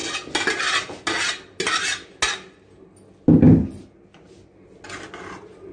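A spoon stirring and scraping in a pot of chicken curry: about five quick scraping strokes in the first two and a half seconds, then fainter scrapes. A short, louder, low sound comes about three and a half seconds in.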